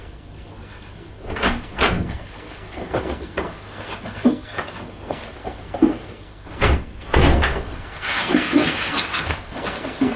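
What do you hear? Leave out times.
A run of irregular knocks and bangs.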